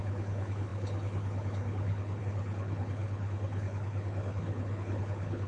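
Induction cooktop running, a steady low hum with a fan-like whirr, with two faint ticks between a half and one and a half seconds in.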